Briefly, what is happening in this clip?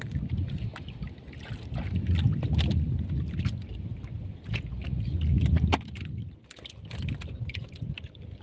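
Water washing against a small fishing boat's hull in low, swelling surges, with scattered knocks and taps as a baited longline is hauled in by hand over the gunwale.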